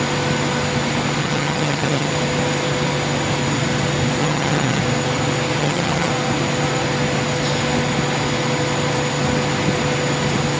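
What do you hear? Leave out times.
Steady industrial machinery noise, the pumps and motors of a running reverse-osmosis water plant, with a low hum and a few faint steady whines.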